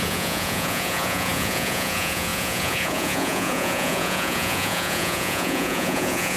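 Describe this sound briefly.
Pressure washer running steadily, its jet of water hissing against vinyl siding, with a steady hum from the machine underneath.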